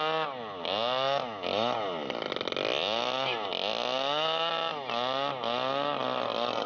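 Small two-stroke brush-cutter engine powering an RC boat, running at high revs. Its pitch drops sharply and climbs back up about six times.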